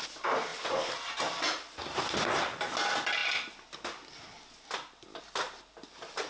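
Paska baking tins clattering and knocking as they are handled and set down, a run of irregular knocks with the loudest clatter about two seconds in.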